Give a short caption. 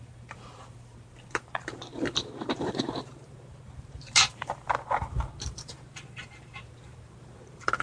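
Raccoon kits eating food off a concrete patio: scattered crunching and chewing with short clicks.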